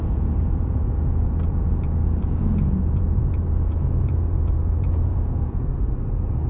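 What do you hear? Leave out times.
Car engine under load on a steep uphill climb, heard from inside the cabin with road noise.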